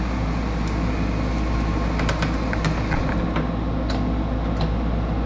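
Steady low room hum from a running machine, with a few light, scattered clicks and taps from small screws and parts being handled at the car's plastic grille.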